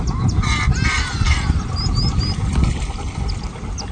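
Water lapping with a steady low rumble, a few bird calls about a second in, then short high chirps from small birds.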